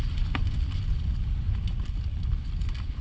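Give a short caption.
A 29er mountain bike rolling fast down leaf-covered dirt singletrack, its tyres crackling over dry leaves, with scattered clicks and rattles from the bike over bumps. Wind buffets the microphone in a steady low rumble, which is the loudest sound throughout.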